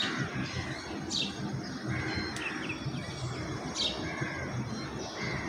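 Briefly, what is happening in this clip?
Small birds chirping.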